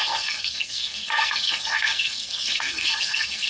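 Kitchen knife cutting through a soft steamed taro-leaf roll on a steel plate, the blade clicking against the metal plate a few times, loudest about a third of the way in, over a steady background hiss.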